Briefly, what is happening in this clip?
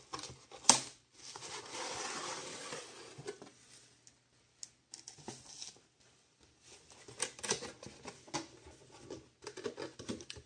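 A cardboard figure box being slit open with a hobby knife and handled.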